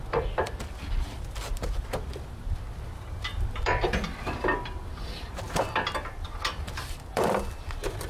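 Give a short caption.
Irregular metal clanks and knocks of steel suspension parts and hand tools as a trailing arm is worked into place on a rear axle.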